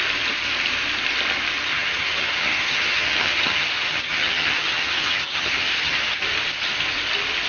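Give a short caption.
Masala-marinated quail pieces sizzling as they deep-fry in hot oil in a kadai.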